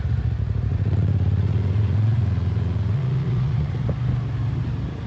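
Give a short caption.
Off-road 4x4's engine running under load as it crawls over rocks.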